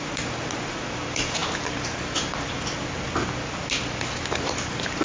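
Small sharp clicks and crackles of a thin clear plastic coin sleeve being worked open between the fingers, spaced out at first and coming closer together near the end.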